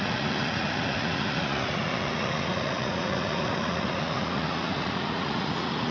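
Steady outdoor background noise recorded through a smartphone microphone: an even rumble and hiss with a faint hum, with no distinct events.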